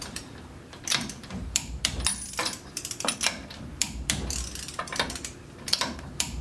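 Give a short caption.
Socket ratchet clicking in short runs with brief pauses, tightening the lug nuts that hold a wheel spacer to the hub.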